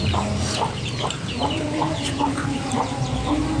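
Chickens clucking, many short calls in quick succession.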